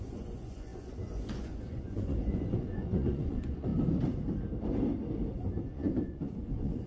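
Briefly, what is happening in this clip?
Seoul Subway Line 2 electric train running on its rails, heard from inside the car: a steady low rumble of wheels on track with occasional clacks.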